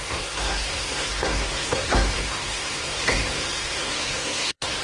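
Octopus and artichokes sizzling in a wok as white wine cooks off, with a wooden spoon stirring and clicking against the pan a few times.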